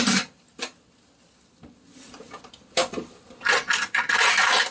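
Small hard makeup containers and tools clattering and clinking as they are rummaged through and moved about: a short burst at the start and a single click, a pause, then a denser run of clatters in the second half.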